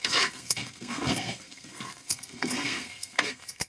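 Steel spatula stirring a thick cooking tomato masala in a non-stick kadai: wet, squelching scrapes in uneven strokes, with a few sharp taps of the spatula against the pan.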